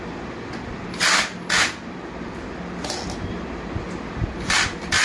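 Cordless power screwdriver run in four short bursts, two quick pairs about three seconds apart, over a steady low hum.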